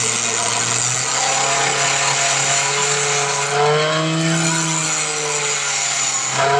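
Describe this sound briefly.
Homemade bench grinder driven by a blender motor, its abrasive wheel grinding a metal bar: a motor whine whose pitch sags and recovers as the bar is pressed in, over a hissing grind.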